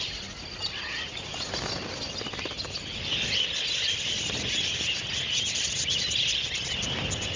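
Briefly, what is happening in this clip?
Budgerigars chattering, a continuous dense twittering of high chirps.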